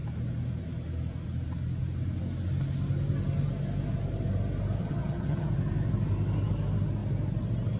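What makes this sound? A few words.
vehicle engine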